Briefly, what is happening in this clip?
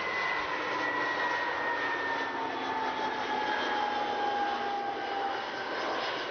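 Jet airliner passing close by.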